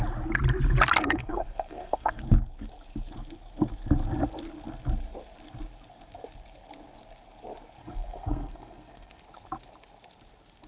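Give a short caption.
Underwater water noise around a camera mounted on a speargun: rushing and bubbling as a freediver moves through the water, with scattered small clicks and knocks.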